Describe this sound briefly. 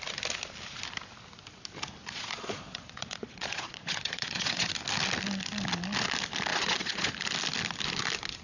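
Close, irregular crinkling and rustling of something being handled, like a bag or packaging being crumpled.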